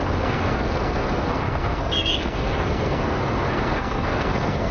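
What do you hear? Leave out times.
Royal Enfield Interceptor 650's parallel-twin engine running steadily at road speed, mixed with heavy wind noise on the microphone.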